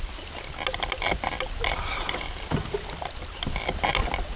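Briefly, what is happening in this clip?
Water lapping and knocking against a kayak's plastic hull as it moves, with many irregular small clicks and knocks over a low steady wind rumble on the microphone.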